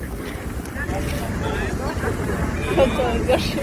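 Steady low rumble of wind buffeting the microphone outdoors, with faint voices in the background.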